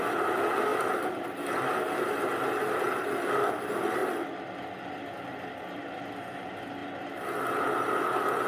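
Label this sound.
metal lathe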